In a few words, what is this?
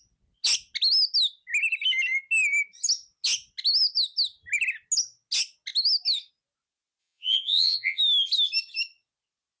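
magpie-robin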